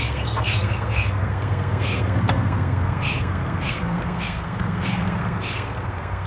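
Hand-operated Mityvac vacuum pump being pumped stroke after stroke, a short hiss of air with each squeeze about twice a second, with a pause partway and stopping about six seconds in. It is drawing down a sealed vacuum line that holds vacuum. A low steady hum runs underneath.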